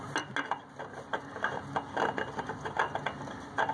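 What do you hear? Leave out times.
New Kohler oil filter being spun by hand onto its threaded mount on the engine.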